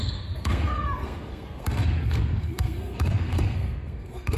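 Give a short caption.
Basketballs bouncing on a hardwood gym floor and smacking into hands as they are passed and caught, a quick run of short, sharp impacts throughout, with voices in the background.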